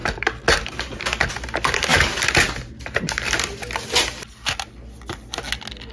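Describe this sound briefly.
Food packaging handled at a table: plastic crinkling and tearing, granola rattling out of a stand-up pouch into a plastic yogurt cup, with many small clicks and taps in between.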